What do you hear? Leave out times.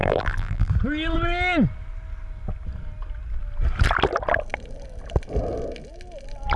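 Water rushing and sloshing around an action camera as it moves underwater and at the sea surface, with excited shouts and whoops from people on the boat.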